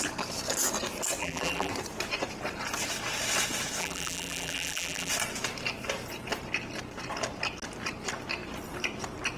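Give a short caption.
Close-miked mouth sounds of a person chewing a mouthful of beef: many small wet clicks and smacks, with a few louder bursts of noise along the way.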